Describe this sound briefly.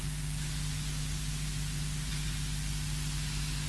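Steady low electrical hum with an even hiss over it from a live sound system, running unchanged.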